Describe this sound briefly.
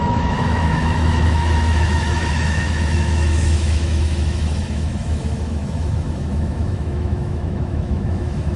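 Moving city bus heard from inside: a steady low engine and road rumble.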